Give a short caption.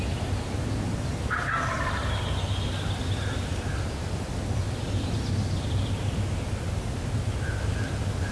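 Wild turkeys gobbling.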